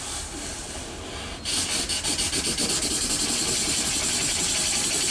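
Felt-tip pen coloring on paper in small circles: a fast, even run of scratchy strokes that starts about two seconds in, after a softer stretch of rubbing.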